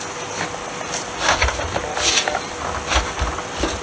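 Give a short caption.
Hands pressing a square foam sponge onto the plastic heater box's vent outlet, making a series of light knocks and taps on the plastic housing.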